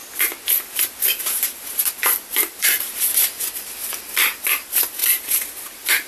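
Tarot cards being shuffled by hand: a string of quiet, dry card slaps at about three a second.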